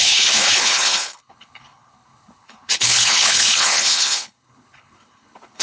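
Cordless electric ratchet whirring as it backs out the 8 mm throttle-body bolts. It runs three times, each run about a second and a half, with short pauses between; the third run starts near the end.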